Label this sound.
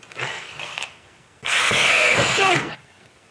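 cordless drill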